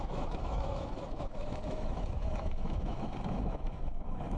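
A loud, uneven low rumble, typical of wind buffeting the microphone.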